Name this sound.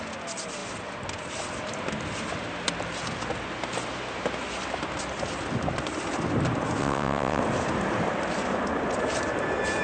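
train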